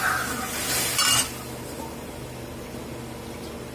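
Kitchen utensils clanking once, sharply, about a second in, against an aluminium kadai as gram-flour batter goes into the chutney, with a softer scrape or pour just before it and a low steady hum behind.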